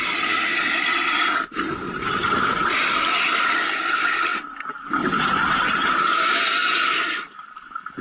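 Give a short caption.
Diver breathing underwater through a regulator fed by a surface compressor hose: repeated rushes of inhaled air with a whining tone, and gurgling exhaled bubbles.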